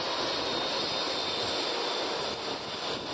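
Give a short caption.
Airbus A310-304's two GE CF6-80C2A2 turbofan engines at taxi power: a steady rush with a thin high whine, fading slowly as the airliner moves away.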